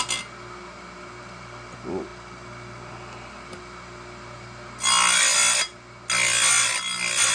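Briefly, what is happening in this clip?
Oregon 410-120 bench chain grinder running with a steady motor hum while its grinding wheel is brought down onto the cutters of 3/8-pitch chainsaw chain.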